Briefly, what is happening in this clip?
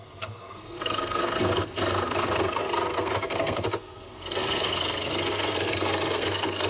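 A drill press motor runs briefly.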